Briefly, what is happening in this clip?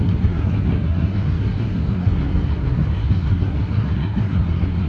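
Heavy diesel engine of a mobile crane running steadily, a continuous low drone.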